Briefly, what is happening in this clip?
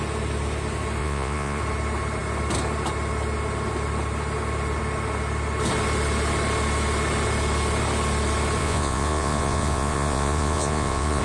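LKT forestry skidder's diesel engine running steadily.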